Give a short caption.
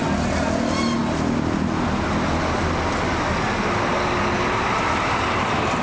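Scania coach's diesel engine running as the bus moves off slowly and passes close by, its low engine note steady with slight rises and falls.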